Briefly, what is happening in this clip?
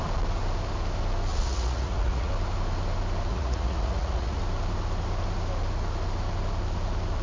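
Diesel engine of a KMB S3V (Volvo Olympian) non-air-conditioned double-decker bus idling steadily while stopped at a red light, heard from the upper deck over a constant hiss of heavy rain and wet road.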